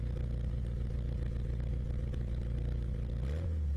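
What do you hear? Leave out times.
Fiat Spider's four-cylinder engine heard at the tailpipe through an aftermarket exhaust with a large polished tip.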